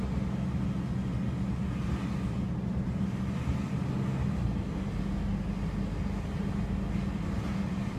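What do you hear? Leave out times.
A MAN Lion's City city bus driving along, heard from inside the passenger cabin: a steady engine hum and road noise, with the lower engine tone shifting in pitch a few times.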